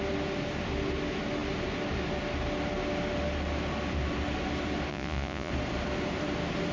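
Tall waterfall cascading down a rock face: a steady, loud rush of falling water with a low rumble underneath.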